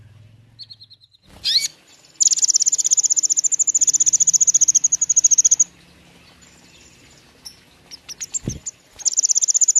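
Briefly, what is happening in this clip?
Kolibri ninja sunbird singing: bursts of very high, rapid trills and sharp chirps, broken by short pauses.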